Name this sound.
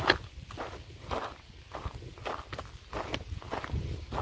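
footsteps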